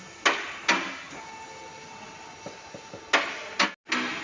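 Sharp knocks in two pairs, the knocks in each pair about half a second apart, each ringing out briefly, with a few light clicks between the pairs. The sound cuts out completely for a moment just after the second pair.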